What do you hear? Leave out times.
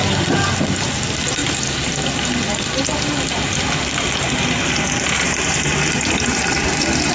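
Sliced onions sizzling steadily in oil in an aluminium pot on low heat, browning.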